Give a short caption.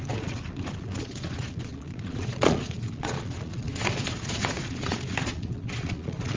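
Packaging being worked open by hand: irregular crinkling and rustling with scattered sharp crackles.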